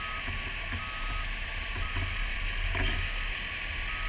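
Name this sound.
reversing alarm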